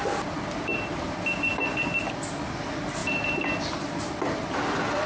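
Short high beeps from an induction cooktop's control panel, several in a row, mixed with a few sharp knocks of a steel ladle against a stainless steel pot. The loudest knock comes near the end.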